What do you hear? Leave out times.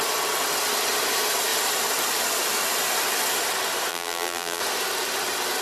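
Kubota ER470 four-row combine harvester running, its engine and harvesting gear making a steady, hissy drone.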